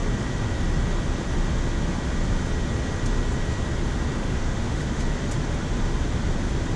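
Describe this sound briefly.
Steady rushing flight-deck noise of a Boeing 787-9 in descent, from air streaming past the cockpit and the air-conditioning, with a faint steady high whine.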